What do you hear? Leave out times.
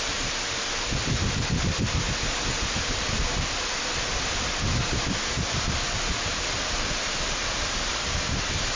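Steady rush of wind over a motorcycle-mounted microphone while riding at road speed, with irregular low gusts of buffeting.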